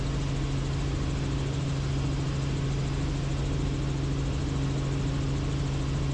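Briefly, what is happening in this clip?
Helicopter's engine and rotors running, heard from on board: a steady, unbroken drone with a constant low hum.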